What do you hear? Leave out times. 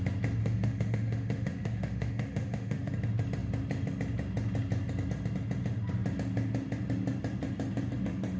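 Yamaha RXS 115's single-cylinder two-stroke engine running steadily without revving.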